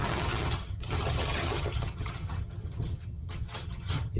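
A mail package's wrapping being torn open and crinkled by hand: dense crackling and rustling for about two seconds, then quieter rustling with a few scattered clicks.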